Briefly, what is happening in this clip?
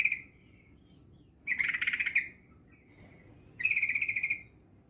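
Yellow-vented bulbul (trucukan) calling.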